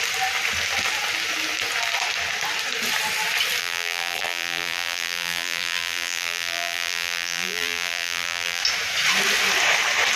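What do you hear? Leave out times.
Gram-flour pakora batter deep-frying in hot oil in a frying pan, sizzling and crackling steadily. A few sharp clicks stand out.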